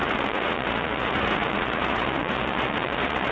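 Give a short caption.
Loud, steady rush of wind and road noise on the microphone of a camera carried along a road by a moving vehicle, with no clear engine tone or other events.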